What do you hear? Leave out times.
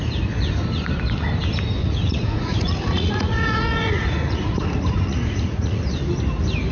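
Outdoor ambience of a steady low rumble with many birds chirping.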